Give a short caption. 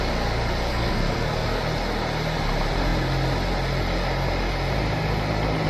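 Handheld gas torch burning with a steady rushing hiss, its flame playing on a plastic toy truck that catches fire.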